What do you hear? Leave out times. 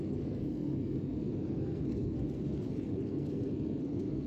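Steady low roar inside a jet airliner's cabin in flight: the engines and the rush of air over the fuselage, heard from a window seat.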